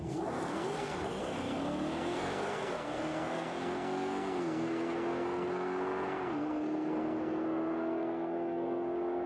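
Dodge Demon 170's supercharged 6.2-litre V8 launching at full throttle and accelerating hard down the drag strip. Its note climbs and drops back at each upshift, three shifts in all, as the car pulls away.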